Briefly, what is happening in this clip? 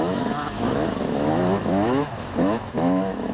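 Motocross bike engine, heard close from its own onboard camera, revving up and dropping back again and again through gear changes and throttle on and off around the track.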